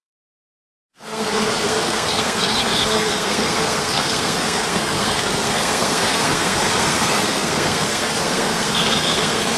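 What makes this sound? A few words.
waterfall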